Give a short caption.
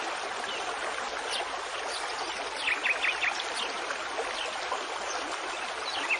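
Steady rush of running water, as from a stream.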